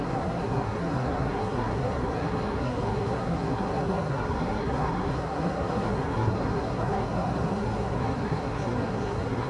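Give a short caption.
Steady machinery drone of a large ro-ro car carrier under way: several unchanging hums over a low rumble.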